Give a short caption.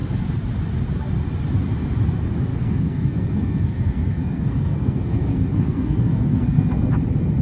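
Passenger coaches of a departing railtour rolling slowly past on the platform road.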